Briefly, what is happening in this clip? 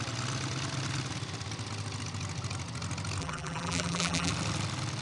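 VM R7-800 seven-cylinder 800 cc radial engine of a giant-scale RC Stearman PT-17 biplane running at power in aerobatic flight, its propeller drone swelling and fading as the aircraft passes.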